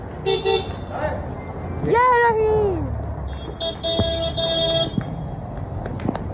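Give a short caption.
Vehicle horns in street traffic.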